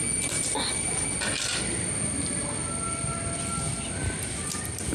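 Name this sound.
insect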